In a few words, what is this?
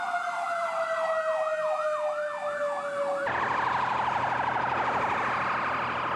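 siren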